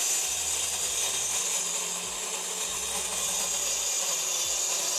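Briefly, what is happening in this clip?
Endico SLOK30 5-inch, 1350 W circular saw running steadily while cutting through plywood along its straight edge guide.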